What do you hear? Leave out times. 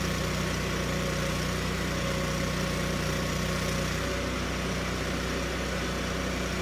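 Miller Bobcat 250 engine-driven welder running steadily.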